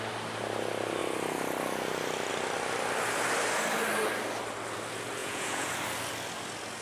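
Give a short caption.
Heavy diesel trucks and other traffic driving past on a highway.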